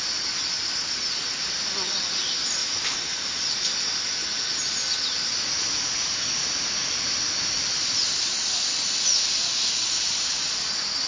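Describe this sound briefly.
Steady, high-pitched chorus of forest insects, with a few short chirps and a few light clicks here and there.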